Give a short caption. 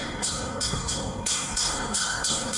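Small rocks knocking against the steel collar of a propane tank as they are handled.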